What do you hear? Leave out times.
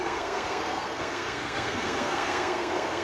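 Electric locomotive hauling a rake of passenger coaches passing close by.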